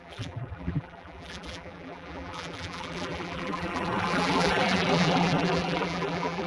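Electric locomotive hauling a freight train passing through a station: a rumble that builds to its loudest about four to five seconds in, then slowly fades.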